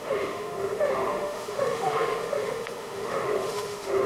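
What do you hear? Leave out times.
Fallow deer bucks groaning in the rut.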